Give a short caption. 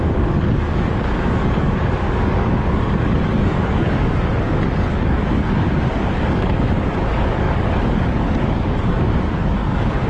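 Steady wind and road rush from a vehicle riding through city streets.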